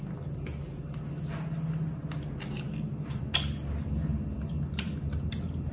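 Lollipops being sucked and chewed: faint scattered clicks of hard candy against teeth over a low steady hum.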